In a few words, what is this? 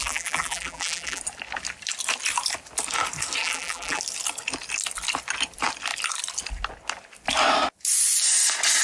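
chewing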